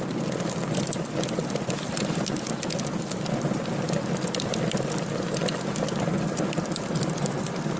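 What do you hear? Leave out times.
Wood fire burning in a fireplace, crackling steadily with many sharp pops scattered throughout.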